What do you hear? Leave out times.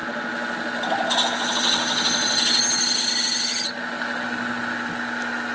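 Drill press running with a steady hum.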